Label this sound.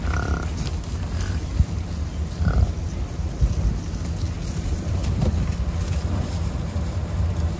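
bison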